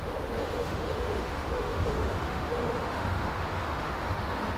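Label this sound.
bird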